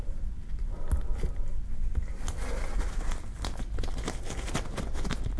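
Close-miked crinkling and rustling of gloved hands handling a soft white wipe against the skin pad: a dense run of small sharp crackles and clicks.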